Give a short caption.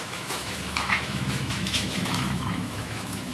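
Sheets of paper being handled and shuffled on a lectern: scattered soft rustles and small clicks in a quiet room.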